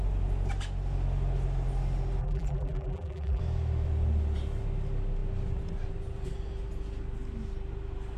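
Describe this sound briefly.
Interior ride noise of a Wright-bodied Volvo B5LH hybrid bus on the move: a loud low drone of drivetrain and road with shifting low notes, broken by short rattles and clicks from the fittings.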